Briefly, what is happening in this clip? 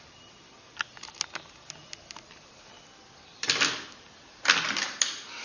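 Small plastic clicks and taps of makeup products being handled.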